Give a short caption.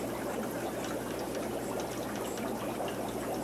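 Aquarium water trickling and bubbling steadily from the tank's filter or aeration, over a low steady hum.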